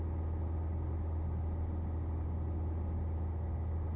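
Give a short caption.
Single-engine light airplane's piston engine and propeller running steadily, a constant low hum heard from inside the cockpit.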